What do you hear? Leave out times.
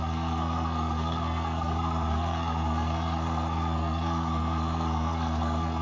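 2004 Ferrari 360 Spider's 3.6-litre flat-plane-crank V8 idling steadily as it warms up after a cold start.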